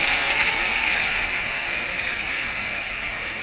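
Whitewater rapids churning around an inflatable raft: a steady rushing hiss of river water.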